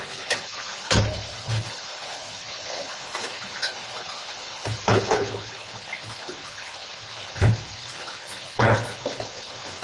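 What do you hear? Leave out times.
Kachoris deep-frying in hot oil in a kadai: a faint steady sizzle, broken by about nine sharp clicks and knocks at uneven intervals.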